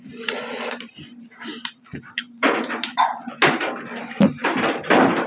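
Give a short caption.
Close-miked eating sounds.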